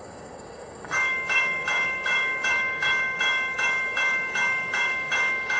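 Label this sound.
crossing bell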